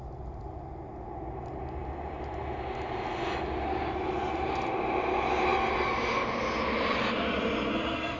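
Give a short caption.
A broad roaring noise over a low rumble.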